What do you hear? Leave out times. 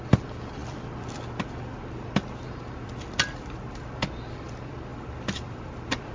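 Small hand hoe chopping into red clay soil and bark mulch.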